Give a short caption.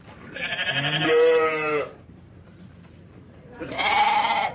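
Sheep bleating: four separate bleats.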